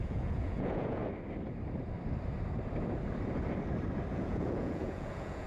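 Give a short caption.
Wind buffeting the microphone of a GoPro on a moving bicycle.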